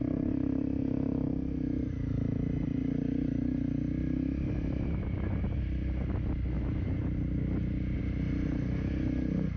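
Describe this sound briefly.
Dirt bike engine running steadily at low speed, its note shifting up and down with the throttle, with occasional rattles and knocks from the bike over the rough lane.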